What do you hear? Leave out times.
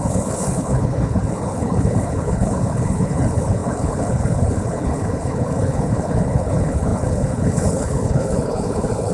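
Car heater blower fan running on full, a steady rush of air inside the car cabin.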